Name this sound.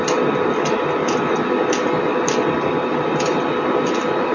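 knife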